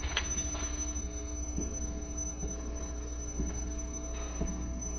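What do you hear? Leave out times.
Marker pen writing numbers on a whiteboard: faint short taps and scratches.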